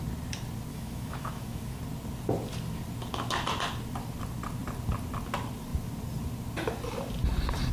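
Scattered light clicks and knocks of a slotted spatula in a stainless steel bowl and a plastic canning funnel against a glass mason jar as cooked ground beef is spooned into the jar, with a quick cluster of clicks about halfway through. A steady low hum runs underneath.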